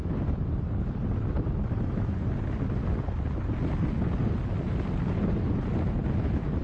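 Steady low rumble of wind buffeting the microphone, mixed with road noise from a moving car.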